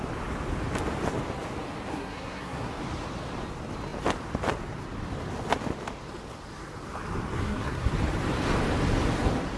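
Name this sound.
ocean waves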